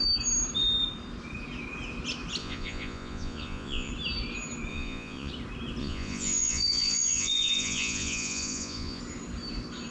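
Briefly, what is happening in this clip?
Morning chorus of several songbirds.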